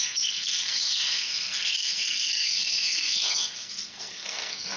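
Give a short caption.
A roomful of caged small parrots, lovebirds and budgerigars, chattering and squawking over one another in a loud, continuous din, with wings fluttering in the cages.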